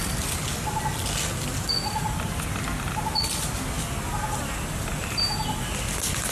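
Outdoor ambience with a steady low rumble and birds calling over and over: a short double note about once a second and a brief high peep every second or two. A few faint clicks and scratches come from a young macaque gnawing at the husk of a green coconut.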